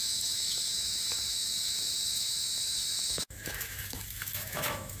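Steady, high-pitched chorus of insects. It cuts off abruptly about three and a half seconds in and is followed by a few faint scattered taps.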